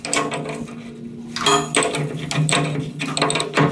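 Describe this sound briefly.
Hand-tool and handling noises at a gas water heater's control valve: irregular metallic clicks, knocks and scrapes of an open-end wrench and fittings as the burner assembly's tube nuts and thermocouple line are worked.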